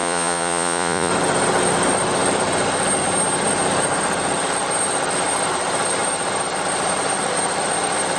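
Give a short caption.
Engine of a Bangkok canal passenger boat running steadily at speed, a constant drone heard on board, over the rush of water and wind.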